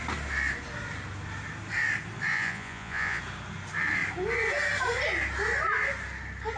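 Crows cawing repeatedly, short harsh calls following one another throughout, thickest toward the middle.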